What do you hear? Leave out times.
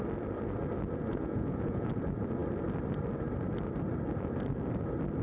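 Steady wind rushing over a bike-mounted Garmin VIRB action camera's microphone.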